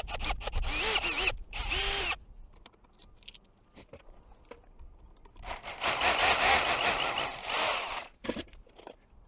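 Cordless drill running in short bursts, speeding up and slowing, as it widens a hole in a metal window fixing strap. About five and a half seconds in, an SDS drill bores into the masonry behind the frame for about two seconds, followed by a few light clicks.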